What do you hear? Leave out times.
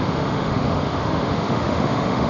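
Steady wash of surf breaking on the beach, with a faint, even low hum of the fishing boats' engines offshore.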